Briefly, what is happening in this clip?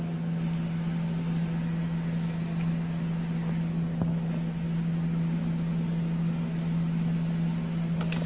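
A steady low-pitched hum.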